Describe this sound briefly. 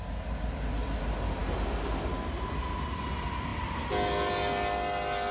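Norfolk Southern freight train: the locomotive's rumble grows as it approaches.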